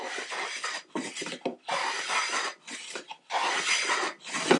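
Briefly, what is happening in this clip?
Small hand plane cutting a chamfer along the edge of softwood frame strips, after a few wooden knocks as the strips are handled.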